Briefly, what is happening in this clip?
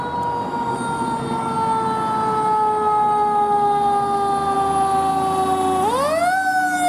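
Fire engine siren wailing.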